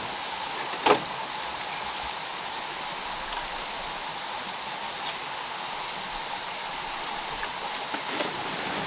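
Smouldering wood campfire embers giving one sharp crackle about a second in and a few faint ticks near the end, over the steady hiss of a flowing stream.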